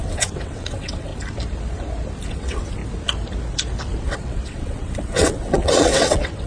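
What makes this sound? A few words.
eating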